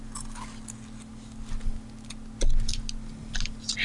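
Light handling noise and scattered small clicks as a sublimation-printed jigsaw puzzle board is picked up and turned over on a desk, with one loud thump about two and a half seconds in, over a faint steady hum.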